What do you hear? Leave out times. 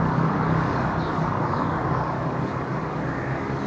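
Town street traffic: a motor vehicle engine droning over steady outdoor street noise.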